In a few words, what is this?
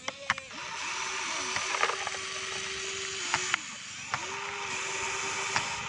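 toy excavator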